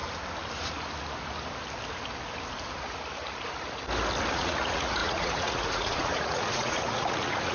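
Water of a small waterfall stream rushing steadily, suddenly louder and fuller about three and a half seconds in.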